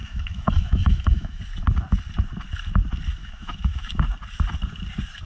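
Footsteps in rubber slides on a wet, muddy grass path: irregular soft thuds and squelches, about two steps a second.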